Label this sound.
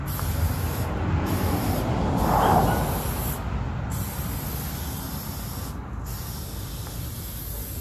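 spray can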